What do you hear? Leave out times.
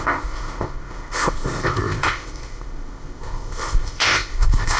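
Plastic card wrappers and cardboard being handled.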